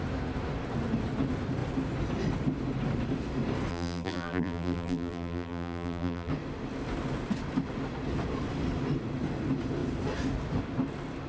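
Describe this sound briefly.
A KiHa 20 diesel railcar running along the line, heard from inside its cab: the steady drone of its underfloor diesel engine with wheel rumble and occasional clacks over rail joints.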